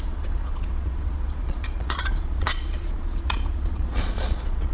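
Metal fork clicking against a plate during eating: a handful of short, sharp clinks spread out over a steady low hum.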